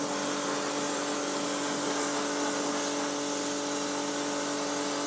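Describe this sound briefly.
Pressure washer wet-blasting a steel frame: a loud, steady hiss of the water jet carrying blasting grit, with a steady machine hum beneath it.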